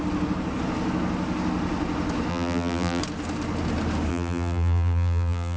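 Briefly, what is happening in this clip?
Chevrolet Vortec 350 V8 in a 1978 Chevy pickup, heard from inside the cab with a Turbo 350 automatic transmission. It runs with a steady low drone.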